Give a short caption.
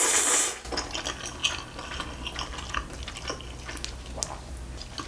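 Close-miked slurping of Chapagetti black-bean-sauce instant noodles.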